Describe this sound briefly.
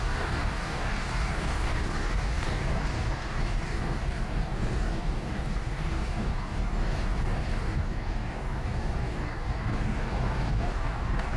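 Steady road and wind noise inside the cabin of an electric-converted 1978 Porsche Carrera cruising at highway speed, a constant low rumble of tyres and air.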